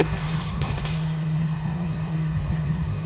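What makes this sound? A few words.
machine hum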